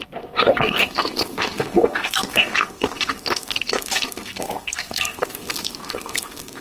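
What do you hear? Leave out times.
A person eating instant noodles close to the microphone: three loud slurps.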